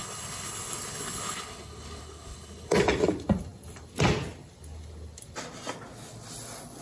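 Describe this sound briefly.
Vegetables and beaten egg sizzling in a nonstick wok and being stirred with chopsticks.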